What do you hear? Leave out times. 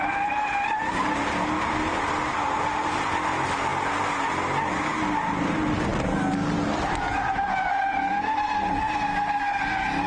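Dodge Challenger SRT8's V8 engine running hard while its tyres squeal in long, steady slides: four squeals.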